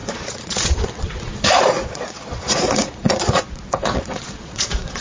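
Small plastic Lego bricks being handled: scattered light clicks and brief rustles at irregular moments.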